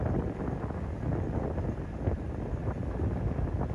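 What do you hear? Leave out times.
Motor boat engine running steadily under way on open water, with wind buffeting the microphone.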